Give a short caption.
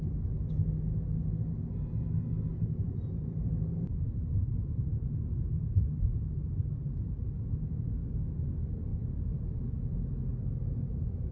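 Mercedes-Benz A200d diesel car heard from inside the cabin while driving: a steady low rumble of engine and road noise.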